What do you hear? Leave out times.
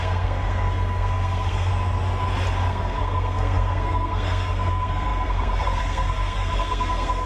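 VIA Rail F40PH-2 diesel locomotives bringing a passenger train in to a station stop.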